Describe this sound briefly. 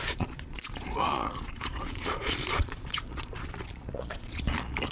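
Close-miked eating sounds.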